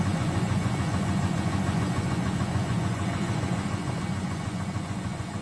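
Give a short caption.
Front-loading washing machine in its spin cycle.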